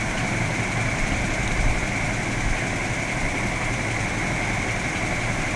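A steady low mechanical hum in the background, with no speech.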